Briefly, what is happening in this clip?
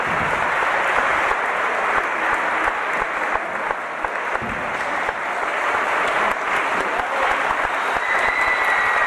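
Audience applauding steadily in a large hall, with a few brief high calls rising over the clapping.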